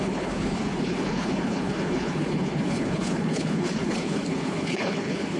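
A heavy knife cutting into a large giant trevally on a tiled counter, giving a few short clicks and knocks, the sharpest about four and a half seconds in. Under it runs a steady low rumbling background noise.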